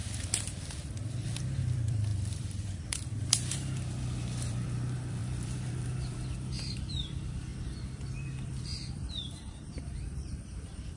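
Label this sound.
bird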